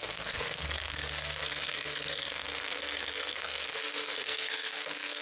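Napa cabbage sizzling and crackling in hot oil in a nonstick wok as it is stir-fried with a wooden spatula.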